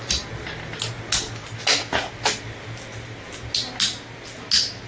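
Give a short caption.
Small white plastic lotion-pump parts being handled and pressed together by hand, giving a dozen or more sharp clicks and snaps at irregular intervals.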